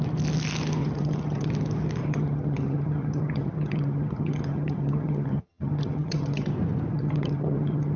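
Bernese mountain dog chewing on a green chew toy: irregular soft clicks and crunches of teeth working the toy, over a steady low hum. The sound drops out for an instant about five and a half seconds in.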